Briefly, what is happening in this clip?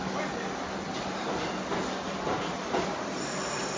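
NYC Subway 1 train (R62A cars) running through the tunnel, heard from inside the car: a steady rumble and hum of wheels and motors, with a few rail-joint clacks.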